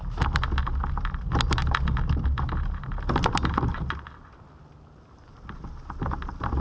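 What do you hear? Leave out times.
Solid plastic wheels of a homemade PVC kayak cart rolling, with the cart frame and kayak hull rattling and knocking as it bumps along.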